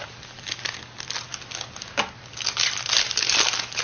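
Foil Yu-Gi-Oh booster pack wrappers crinkling as a pack is pulled from the box and torn open. The crinkling is a run of crackles, densest and loudest for about a second past the middle.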